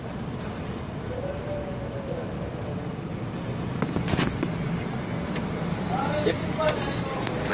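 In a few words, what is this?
timing belt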